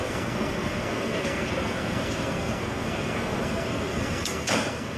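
Truck engine running steadily. About four and a half seconds in comes a sharp click, then a louder knock.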